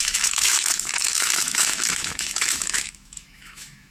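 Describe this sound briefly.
Foil Magic: The Gathering booster pack wrapper being torn open and crinkled by hand.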